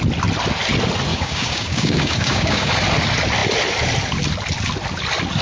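Wind buffeting the microphone, with water splashing and rushing along the hull of a small wooden outrigger boat. The sound is an irregular, gusty rumble over a steady hiss of water.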